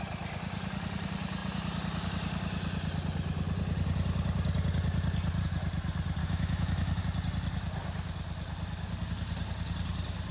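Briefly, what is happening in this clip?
Polaris Sportsman 850 ATV's 850 cc parallel-twin four-stroke engine idling steadily at about 1,200 rpm in neutral.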